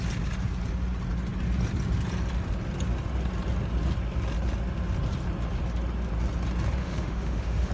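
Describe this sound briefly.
Land Rover Defender driving along a muddy track: a steady, loud low rumble of engine and tyres, heard from outside the vehicle.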